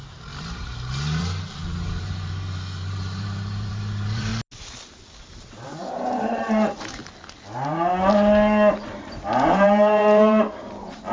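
Cattle mooing: four loud bellows in a row from about five seconds in, each rising at the start and then held for about a second. Before that there is a low steady hum with a lower call gliding over it.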